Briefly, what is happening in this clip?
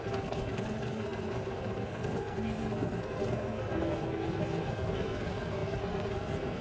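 Yamaha 15 hp two-stroke outboard motor running steadily at the stern of a small wooden boat, a fast even chatter of the engine with a steady hum.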